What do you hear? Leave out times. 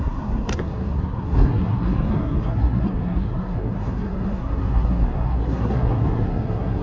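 Riding noise of a bicycle heard through a camera held in the rider's teeth: a steady rumble of wind and road.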